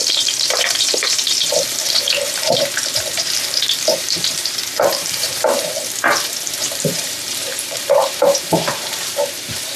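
Sliced onions sizzling in melted butter in a frying pan, being sautéed and stirred with a wooden spatula that knocks against the pan now and then, most often around the middle and near the end.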